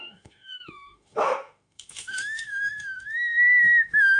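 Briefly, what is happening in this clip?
A dog whining in high, thin, wavering calls.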